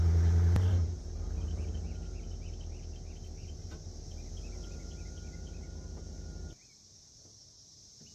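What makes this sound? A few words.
bus engine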